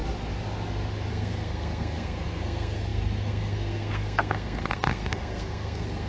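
A steady low hum runs throughout, with a few sharp clicks clustered about three and a half to four and a half seconds in.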